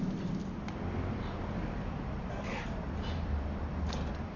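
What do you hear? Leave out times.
Street-stall cooking noise: a few sharp metal clinks of cooking utensils over steady traffic noise.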